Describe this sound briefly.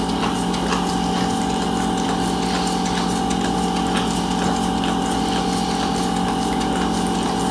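Dog licking ice cream out of a tub: a steady run of faint wet licks and smacks over a constant low hum.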